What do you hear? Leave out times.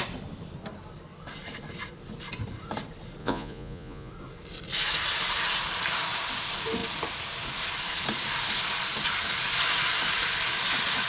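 Spatula scraping and tapping a wok over quietly frying garlic.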